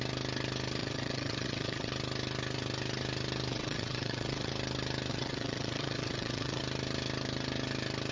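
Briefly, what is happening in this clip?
Motorboat engine running steadily at speed while towing.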